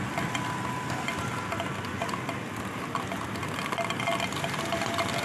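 Rain ambience on a wet rooftop: a steady hiss with scattered light ticks, and a faint sustained high tone that slides in pitch now and then.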